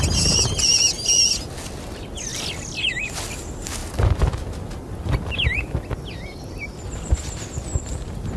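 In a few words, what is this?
bird chick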